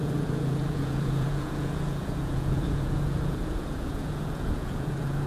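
An engine running steadily out of view: a low hum with a few overtones that holds one pitch throughout, over a low rumble.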